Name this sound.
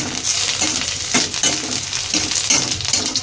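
frying food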